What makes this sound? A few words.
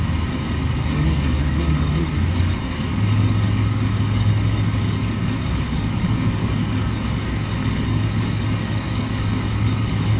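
machine hum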